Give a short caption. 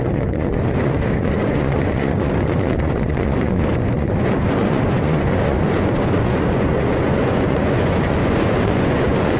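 Loud, steady wind roar on a helmet camera's open-backed microphone as a motorcycle rides at motorway speed, covering the engine.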